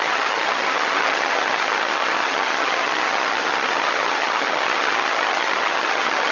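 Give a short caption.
Steady rain falling: an even, unbroken hiss of drops with no let-up.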